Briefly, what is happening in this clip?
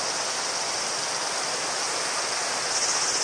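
Steady high-pitched chorus of insects over the soft rush of a river.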